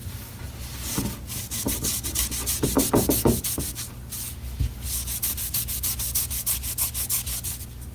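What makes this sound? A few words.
knife scraping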